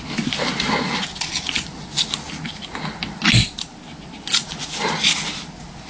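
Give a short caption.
Small metal clicks and scrapes as a steel worm and its shaft are fitted into a Bridgeport milling machine's quill housing and the key is lined up with a screwdriver. Three sharp clicks stand out.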